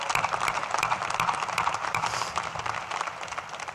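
One person clapping right in front of a microphone, loud sharp claps about three a second that stop about two seconds in. Applause from a large audience fills the background and dies away toward the end.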